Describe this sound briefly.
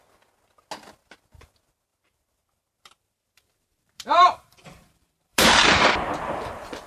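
Break-action shotgun fired at a clay target.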